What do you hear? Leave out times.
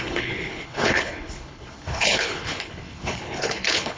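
Footsteps crunching over rubble of broken brick, plaster and wood, with irregular cracks and crunches.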